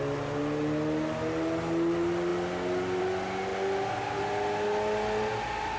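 Car engine pulling hard on a rolling road, its pitch climbing smoothly and steadily as the revs rise through a power run.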